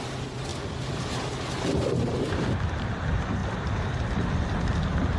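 Steady roar of heavy storm rain and wind, then rushing floodwater surging down a street. A loud thump about one and a half seconds in is the loudest moment.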